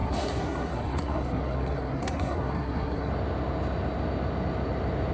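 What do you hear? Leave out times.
Diesel locomotive engines running with a steady drone, broken by a few short, sharp, high-pitched squeals and clanks of steel on steel.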